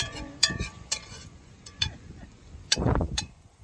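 Light clinking and knocking: a run of sharp, irregularly spaced ticks with a short ring, as of dishes or metal utensils being handled, and a short scraping rustle about three seconds in.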